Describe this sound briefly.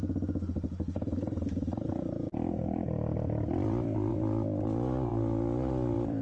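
Dirt bike engine running loud throughout, its pitch rising and falling with the throttle as the bike is ridden along a dirt trail.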